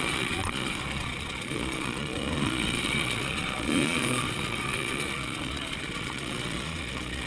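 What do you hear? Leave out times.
Enduro dirt-bike engines idling.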